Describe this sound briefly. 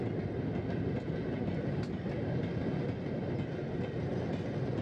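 LMS Stanier Class 8F 2-8-0 steam locomotive No. 48624, a two-cylinder engine, working hard with a freight train: a quick, even beat of exhaust chuffs that grows louder as it approaches.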